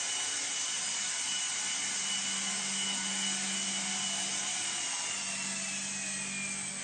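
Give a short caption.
LZ-300 multi-shaft mixer running with its high-speed disperser churning liquid in the stainless tank: a steady low motor hum under splashing.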